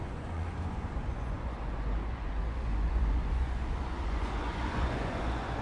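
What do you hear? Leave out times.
Street traffic: a car drives past close by.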